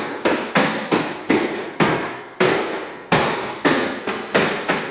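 Boxing gloves smacking into focus mitts in quick combinations, about a dozen sharp slaps each with a short echo off the bare room.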